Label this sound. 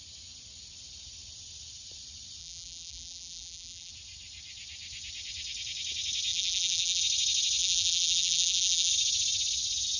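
insects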